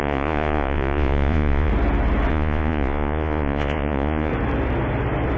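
Loud, steady rumble of a boat's engine with a fast, even throb, heard on board.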